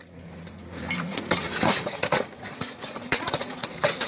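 Steel armour and weapons of buhurt fighters clashing: a run of irregular, sharp metallic clanks and knocks as blows land on armour and shield.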